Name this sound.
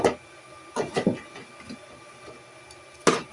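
plastic handling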